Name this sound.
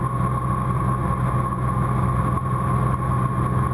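airplane engine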